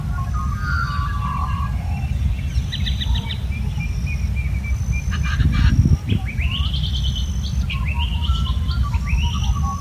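Several songbirds singing and calling, with high whistled notes, quick trills and rising phrases. Under them is a steady low rumble, which swells briefly and louder about five and a half seconds in.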